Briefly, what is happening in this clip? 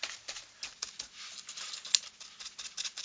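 A sponge loaded with ink dabbed rapidly on cardstock paper: a faint, quick run of soft pats and light rubs.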